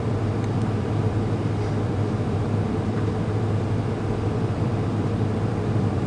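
Steady low mechanical hum that holds one pitch and level throughout, with no other clear sound over it.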